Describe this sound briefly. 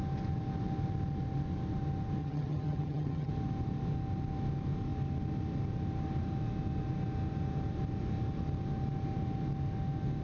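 Large airliner turbofan engine at low taxi power, heard from inside the cabin: a steady low rumble with a constant whine over it.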